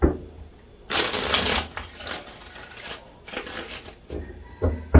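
A deck of tarot cards being shuffled by hand: a dense burst of card noise about a second in, then several shorter rustles, and a sharp thump near the end.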